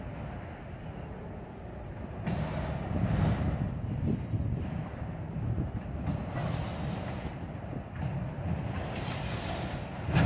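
Freight train of autorack cars rolling past: a steady rumble of steel wheels on rail, growing briefly louder about two and a half seconds in and again near the end.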